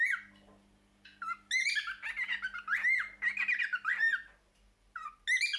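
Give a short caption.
Cockatiel singing.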